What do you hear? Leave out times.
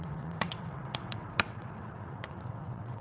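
Campfire crackling: scattered sharp pops at irregular times, over a faint low steady hum.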